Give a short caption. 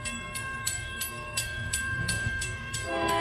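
Diesel freight locomotive horn blowing the grade-crossing signal: long, long, short, long. A crossing bell ticks steadily under the first three blasts. After the last blast the locomotives pass close by with a loud engine and wheel rumble, and crude-oil tank cars follow, clattering over the rails.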